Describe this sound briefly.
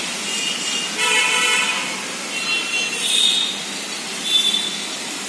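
Vehicle horns honking.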